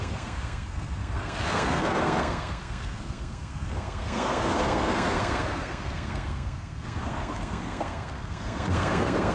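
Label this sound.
waves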